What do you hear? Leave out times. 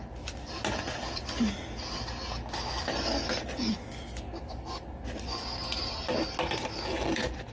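Handling noise: scattered light knocks and clicks, about eight to ten of them.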